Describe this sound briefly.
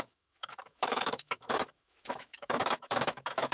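Sharp clanks and knocks of rusty sheet-steel tailgate panels being handled and struck.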